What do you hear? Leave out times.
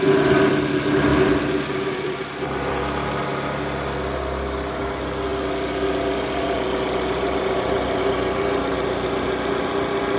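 Toyota Estima's engine idling steadily, heard close up in the open engine bay.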